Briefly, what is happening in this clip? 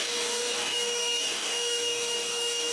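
Eureka Maxima upright vacuum cleaner switched on and running with a steady high whine as it is pushed over shredded paper on a rug.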